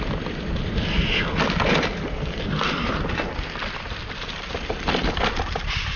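Bicycle rolling over a rough surface: a steady rumble with many small knocks and rattles throughout.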